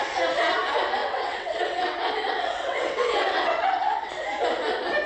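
A group of girls laughing together, several voices overlapping.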